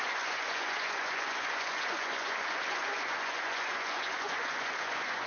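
An audience applauding: dense, even clapping at a steady loud level.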